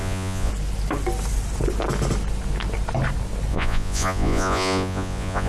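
Low steady hum with scattered faint clicks and soft mouth noises close to the microphone.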